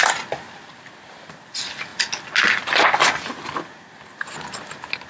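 Paper pages of a large picture book being turned and the book handled: a few soft rustles and taps, most of them about two to three seconds in.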